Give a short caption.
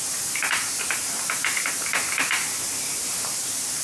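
Light clicks and taps of metal parts and hand tools as a timing chain tensioner is fitted to a VW 1.4 TSI engine.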